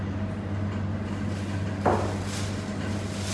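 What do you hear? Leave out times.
Steady low hum of commercial kitchen equipment.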